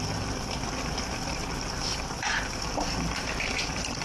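Chicken stew sizzling in a frying pan on a gas stove, a steady faint hiss, with a couple of short knocks about halfway through.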